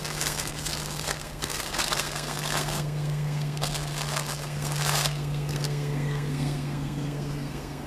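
Rustling and scraping of a person shifting and crawling out from under a truck, over a steady low hum. The rustling stops about five and a half seconds in.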